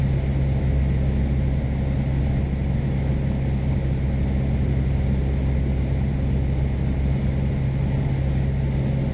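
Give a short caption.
Cessna 172's piston engine and propeller droning steadily in flight, heard inside the cabin.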